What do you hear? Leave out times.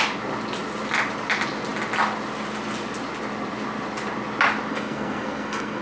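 Handling noises as a raw turkey carcass is worked by hand on a wooden cutting board: a few short, sharp clicks and knocks.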